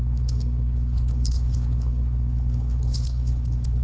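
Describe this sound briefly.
Computer keyboard typing.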